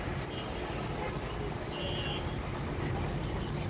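Street traffic: motorbike and truck engines running steadily, with a motorbike passing close at the start.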